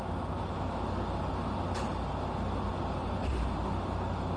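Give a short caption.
Steady hum of a standing JR 115 series electric train idling at the platform with its equipment running.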